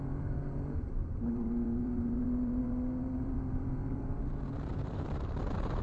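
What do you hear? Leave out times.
Porsche 911 flat-six engine accelerating hard from inside the cabin.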